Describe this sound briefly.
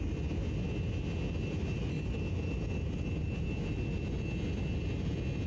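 Airliner engine and cabin noise heard from inside the cabin as the plane moves on the ground: a loud, steady low rumble with a thin high whine over it.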